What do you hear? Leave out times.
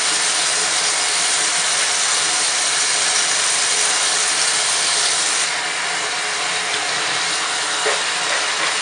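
Bathroom sink faucet running in a steady hiss, with light splashing as hands wash a wet kitten under the stream.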